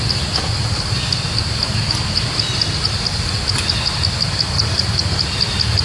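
Insect chirping steadily in a high-pitched, even rhythm of about four to five pulses a second, over a low steady rumble.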